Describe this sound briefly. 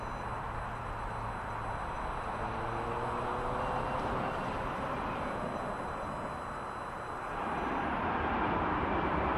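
Jet engines of an Airbus A321neo climbing away after takeoff: a steady roar with whining tones that slowly drop in pitch as it recedes.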